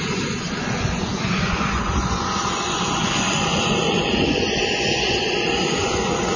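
Aircraft turbine engine running steadily: a loud, continuous rumble and rush, joined about one and a half seconds in by a thin, steady whine.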